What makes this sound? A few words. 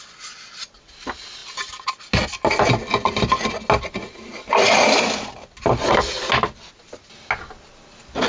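sandpaper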